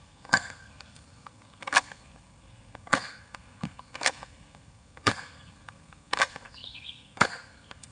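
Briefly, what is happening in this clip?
Adventure Force Blitz 6 foam dart revolver being primed and fired in a steady string.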